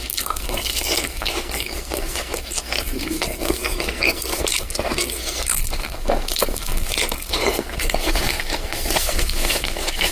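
Close-miked chewing and crunching of a Burger King Original Chicken Sandwich with shredded lettuce: irregular crisp crunches and wet mouth clicks, loudest about five and a half seconds in and again near the end.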